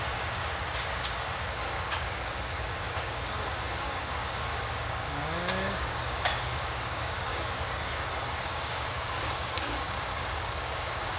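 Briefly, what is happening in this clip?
Diesel engine of a forestry harvester running steadily as the machine works its crane and harvester head.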